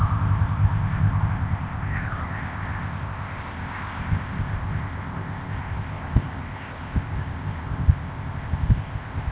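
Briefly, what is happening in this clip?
Wind buffeting the microphone outdoors, heard as a steady low rumble.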